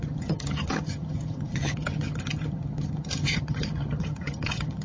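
Small screwdriver turning machine screws out of a 3D-printed PLA gearbox housing: light clicking and scraping, with two sharper clicks about half a second and a second in.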